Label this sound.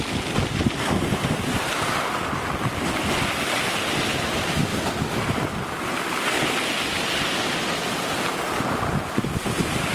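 ocean waves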